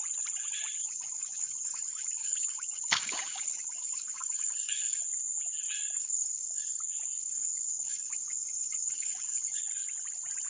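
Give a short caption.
Night insect chorus in a tropical swamp.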